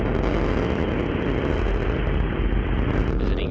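Soyuz rocket's four strap-on boosters and core engine firing in first-stage ascent: a steady, deep rumble.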